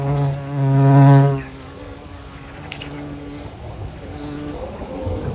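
A flying insect buzzing close by, growing louder and then breaking off about one and a half seconds in, followed by a fainter, higher-pitched buzz that fades out a few seconds later.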